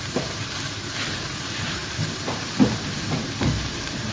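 Pork and pounded chili paste with a little water sizzling in a wok: a steady, even hiss, with a few light knocks in the pan.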